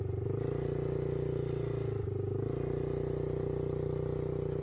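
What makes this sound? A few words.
ATV engine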